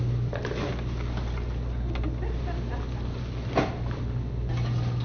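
Fish and squid sizzling on a charcoal grill's wire grate over a steady low hum, with scattered light clicks and clatters as stone weight slabs and fish are moved about on the grate. One sharp knock about three and a half seconds in.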